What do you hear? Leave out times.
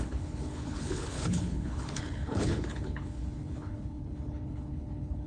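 Footsteps on a hard hallway floor.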